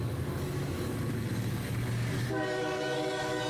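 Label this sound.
train horn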